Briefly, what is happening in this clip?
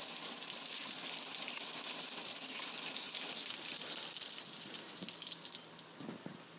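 Spray of water hissing and splashing onto the lid and front panel of a black gas grill, running off in streams.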